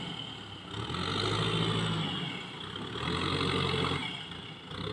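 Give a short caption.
Kubota tractor's diesel engine working hard under load as it pushes a front blade of mud through flooded paddy.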